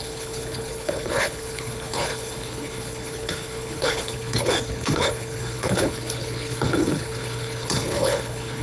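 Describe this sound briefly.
Seasoned chicken pieces frying in oil in a pan, a steady soft sizzle, broken by sharp clicks and scrapes of metal tongs against the pan and each other as the pieces are stirred and turned.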